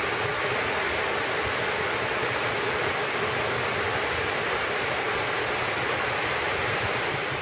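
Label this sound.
spillway water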